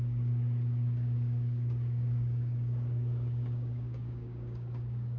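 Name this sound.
machine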